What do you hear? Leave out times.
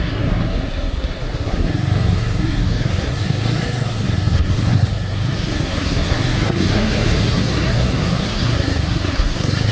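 Motorcycle engine running, its pitch rising and falling as the throttle changes, with a few abrupt jumps in the sound.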